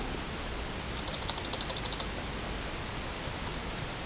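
A quick, faint run of about a dozen keystrokes on a computer keyboard, lasting about a second, with a few scattered single key taps around it.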